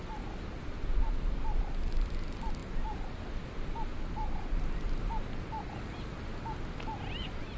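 Outdoor ambience: a steady rushing noise with a low rumble. A bird repeats a short chirp about once or twice a second, and there is a quick bird twitter near the end.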